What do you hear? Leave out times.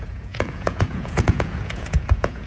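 A continuous fireworks barrage.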